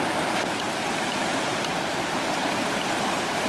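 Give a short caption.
Shallow, fast-flowing river rushing steadily over rocks and stone shelves, with a couple of brief, light knocks.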